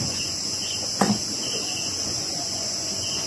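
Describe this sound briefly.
Steady high-pitched chorus of night insects.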